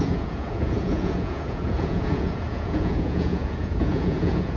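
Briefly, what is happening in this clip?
A diesel freight locomotive passes close by.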